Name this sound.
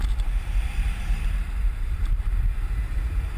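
wind noise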